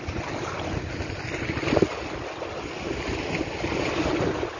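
Wind buffeting the microphone over small waves washing against rocks, with one sharp click about two seconds in.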